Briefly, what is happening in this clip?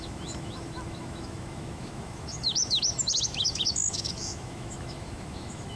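Male lazuli bunting singing.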